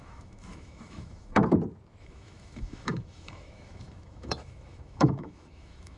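Hollow knocks and thumps on a plastic folding kayak, four or five spread over several seconds, the loudest a double knock about one and a half seconds in.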